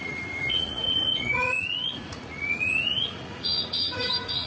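Vehicle anti-theft alarm sounding and cycling through its tone patterns: a high-low two-tone wail, then two rising whoops, then fast beeping starting a little past halfway.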